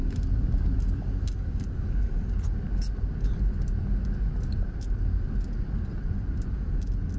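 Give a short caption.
Car cabin noise while driving: a steady low rumble of engine and tyres on the road, with scattered small ticks and rattles.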